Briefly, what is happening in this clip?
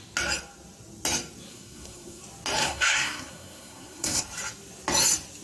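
Steel ladle repeatedly scraping and clinking against a stainless steel kadai while stirring cashews frying in ghee and oil, with the frying fat sizzling underneath.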